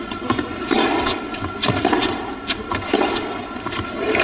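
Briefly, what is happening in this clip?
Tennis rally.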